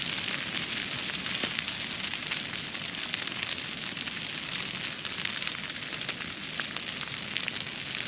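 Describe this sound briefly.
Grass fire burning through dry broomsedge.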